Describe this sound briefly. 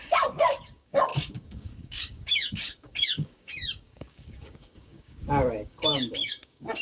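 A small dog whining and yelping in a string of short, high-pitched cries that fall in pitch, while it is held wet and having its face fur trimmed with scissors.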